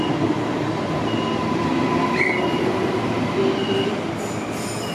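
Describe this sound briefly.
Queensland Rail electric multiple-unit train standing at the platform, its onboard electrical equipment running with a steady whine over a low rumble.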